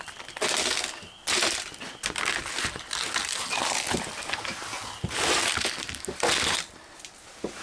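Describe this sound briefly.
Pink butcher paper crinkling and rustling as raw steaks are handled and seasoning is pressed into them by hand, in irregular crackly bursts.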